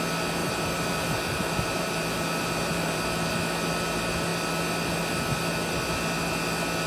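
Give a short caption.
Outdoor condensing unit of a central air conditioner running steadily: a constant hum from the compressor and condenser fan, with several steady tones.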